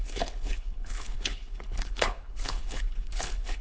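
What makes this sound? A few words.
slime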